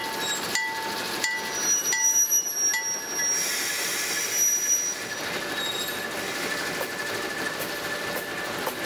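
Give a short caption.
Alco S2 diesel switcher pulling a passenger train away, its turbocharged engine running under load.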